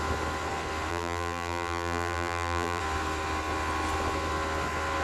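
Boat motor running steadily at speed with a deep, even hum, over water rushing and spraying along the hull.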